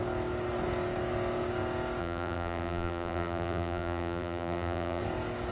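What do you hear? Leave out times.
Electric stand mixer running steadily, its motor humming at one even pitch as it beats a loose chocolate cake batter thinned with boiling water.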